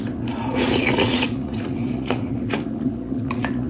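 A person eating rice porridge and crisp fried dried fish: small chewing and mouth clicks, with a short rasping noise about a second in. A steady low hum runs underneath.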